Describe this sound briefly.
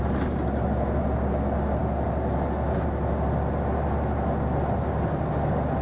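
Scania N94UB Omnidekka double-decker bus heard from inside the passenger cabin while under way: a steady low engine drone with road and tyre noise.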